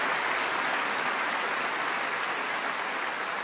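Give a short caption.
Large arena audience applauding steadily.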